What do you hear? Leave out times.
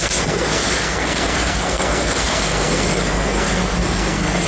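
Shallow floodwater sloshing and rippling, with a steady rush of wind on the microphone.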